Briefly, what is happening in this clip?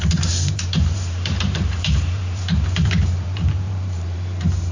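Computer keyboard typing: irregular runs of key clicks, with a steady low hum underneath.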